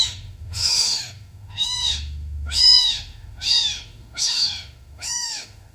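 Newborn kitten mewing over and over, about one shrill cry a second. Each cry rises and then falls in pitch. These are the insistent crying calls of a very young kitten that has been lifted out of the nest.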